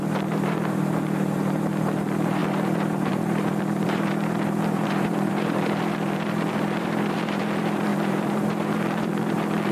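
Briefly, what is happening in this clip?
1979 Suzuki GS425L parallel-twin engine running at a steady cruise, its pitch holding even, heard from the rider's jacket pocket with wind rushing over the microphone.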